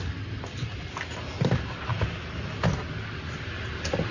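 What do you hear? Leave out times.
Scattered sharp clicks and light knocks of hands and small tools working on an HP ProBook 430 G4 laptop, including the keyboard being pried up out of the top case.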